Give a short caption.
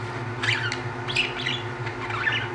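Budgerigars chirping and squawking in clusters of short, sharp calls, with quieter stretches between, over a steady low hum.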